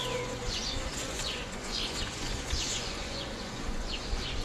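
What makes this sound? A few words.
insect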